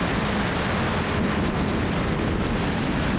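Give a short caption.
Sport compact race car's engine running flat out on track, its pitch held nearly steady with only slight dips, over a constant rush of wind and road noise.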